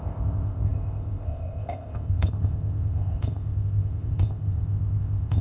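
Buttons clicking on an aftermarket Sony mechless car head unit as it is operated, about six presses roughly a second apart, with a short beep. A low steady hum under it gets louder about halfway through.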